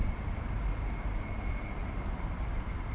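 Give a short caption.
Steady low rumble of a moving vehicle.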